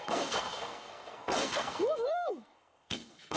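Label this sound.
firework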